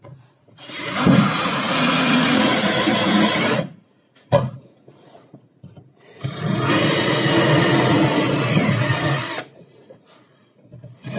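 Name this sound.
drill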